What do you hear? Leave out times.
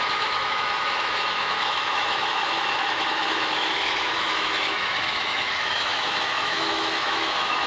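Wood lathe driven by an electric motor, running steadily while a hand-held chisel cuts a spinning wooden spindle: an even, unbroken cutting hiss over the motor's hum.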